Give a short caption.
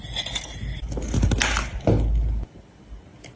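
Watch-servicing sounds from a Rolex Datejust: small sharp clicks and taps of metal tools on the case and movement.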